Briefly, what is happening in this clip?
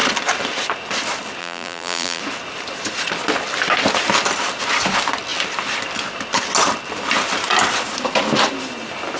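A new Lowepro Classified 200 AW camera bag being handled: its fabric and pockets rustle and its fasteners are worked, with a few sharp clicks.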